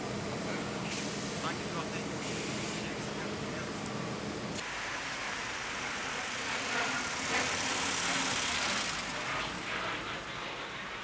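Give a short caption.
City buses running and idling in street traffic, with the voices of people around them.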